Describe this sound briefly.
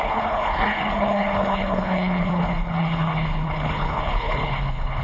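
Suzuki GSX-R1000's inline-four engine on track, its revs slowly climbing and falling through the lap.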